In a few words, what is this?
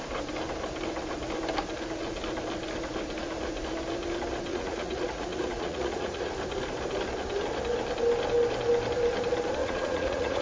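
sewing machine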